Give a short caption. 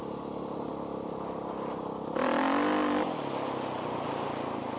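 1985 Honda XR350R's single-cylinder four-stroke engine running through a loud pipe while riding, the revs rising and falling.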